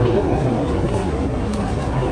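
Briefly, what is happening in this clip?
Street ambience of a market walkway: a steady low rumble with indistinct voices in the background.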